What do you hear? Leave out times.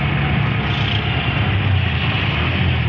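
Steady engine and road noise of a car driving through city traffic, a continuous low rumble with no breaks.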